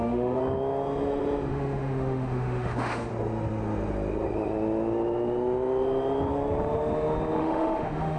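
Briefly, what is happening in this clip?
Motorcycle engine at low speed, its pitch rising and falling again and again as the throttle is opened and closed.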